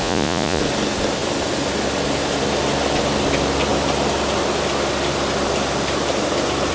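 Electric desk fan running: a steady whoosh of moving air with a low motor hum underneath.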